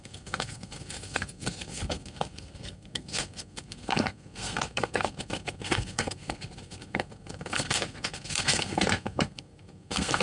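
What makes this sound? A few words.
plastic packaging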